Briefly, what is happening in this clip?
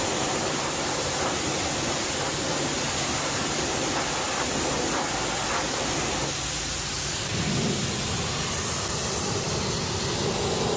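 Pressure washer spraying through a wide 65-degree fan nozzle onto an alloy wheel and tyre: a steady hiss of water spray.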